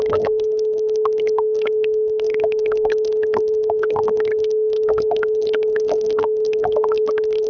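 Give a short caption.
An isochronic tone at one steady pitch, a little below 500 Hz, laid over the trickling and bubbling of a babbling brook.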